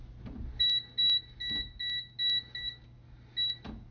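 Kaiweets HT208D clamp meter's non-contact voltage (NCV) alarm beeping rapidly, about four short high beeps a second starting about a second in, then a pause and another beep near the end. The beeping is the meter sensing live wires in a breaker panel.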